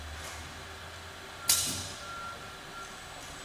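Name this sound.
pneumatic cylinder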